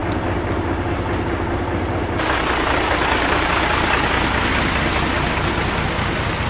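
A fire rescue truck's engine idling with a steady low hum, under a hiss that gets louder about two seconds in.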